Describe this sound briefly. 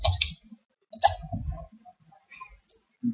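Irregular clicks and taps from a computer mouse and keyboard.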